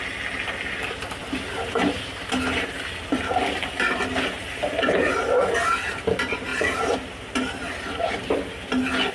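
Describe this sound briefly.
Metal spatula stirring and scraping a thick spiced duck and potato curry around a karahi, with frequent light knocks against the pan, while the masala sizzles in the oil. This is the masala being fried down (koshano) for a kala bhuna.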